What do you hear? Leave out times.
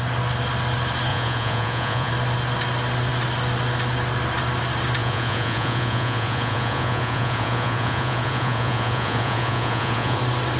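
Claas Jaguar self-propelled forage harvester running steadily at working speed, a loud mechanical drone with a hiss and steady whining tones.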